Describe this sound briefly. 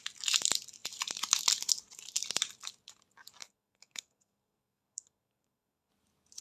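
Lollipop wrapper crinkling and tearing as fingers peel it off the candy.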